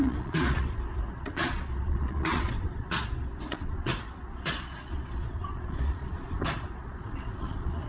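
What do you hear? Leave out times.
Shave hook scraping lead sheet at the joint around the base of a pipe sleeve, in irregular short strokes and clicks, cleaning the lead ready for lead welding.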